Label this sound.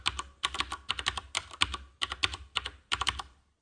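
LEGO bricks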